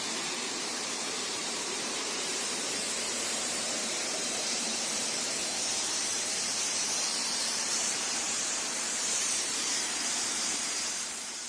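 Borewell drilling rig at work, a loud steady rush and hiss of water and slurry being blown out of the bore; the hiss grows brighter about halfway through.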